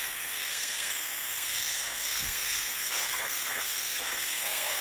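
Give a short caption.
Pressure washer's high-pressure water jet spraying onto porcelain patio slabs: a steady hiss.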